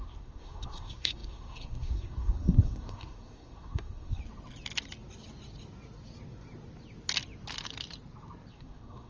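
Plastic toy building bricks being handled and pressed together: scattered light clicks and clacks, with a soft low bump about two and a half seconds in.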